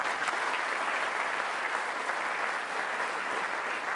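Audience applauding, many hands clapping at once in a steady wash that begins to die down near the end.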